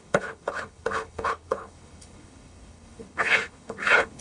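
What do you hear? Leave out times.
Scratch-off lottery ticket being scratched.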